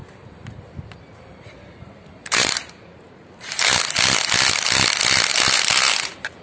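INGCO electric hammer drill boring into a wall: a short burst of drilling about two and a half seconds in, then a longer run of about two and a half seconds, with a fast pulsing rattle.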